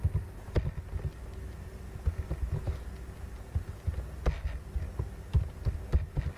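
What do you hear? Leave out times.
Computer keyboard keystrokes, picked up mostly as irregular dull low thumps with a few sharper clicks, over a faint steady electrical hum.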